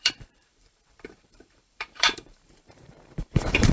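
Metal parts of a Saginaw manual transmission clicking and knocking as the case is slid down over the gear stack. There is a sharp click a little over two seconds in, and heavier knocking and rubbing near the end.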